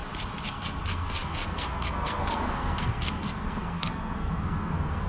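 Brush applicator scratching thread sealant onto the threads of a brass pipe fitting in quick, even strokes, about five a second, stopping a little after halfway, with one sharper click just after. A steady low hum runs underneath.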